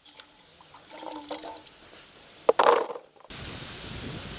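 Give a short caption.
Water poured onto cut vegetables in a wide metal plate, heard as two short splashes.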